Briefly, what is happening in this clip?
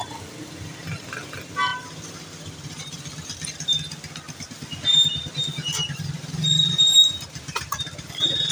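A small vehicle engine running steadily at idle, with scattered light clinks of a spoon against bowls and brief high pings.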